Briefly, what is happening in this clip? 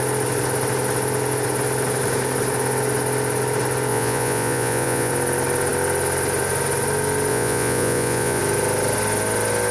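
Engine of a Cricket single-seat gyrocopter running on the ground with the rotor turning slowly.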